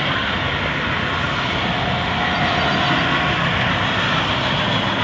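Steady, even outdoor urban background rumble with no distinct events.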